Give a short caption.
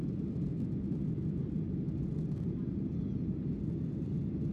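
Aircraft cabin noise in flight: a loud, steady, deep rumble of engines and airflow.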